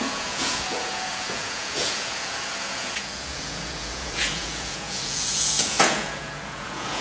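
Workshop background noise with scattered knocks and clicks, and a hiss that builds for about a second and ends in a sharp click about six seconds in.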